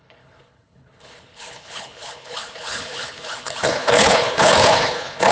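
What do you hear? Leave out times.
Wooden mantel beam rubbing and scraping against its mounts as it is worked into place.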